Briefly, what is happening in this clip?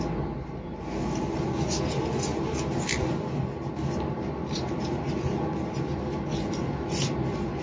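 Wooden knitting needles working thick yarn: faint scattered clicks and rubbing, over a low steady hum.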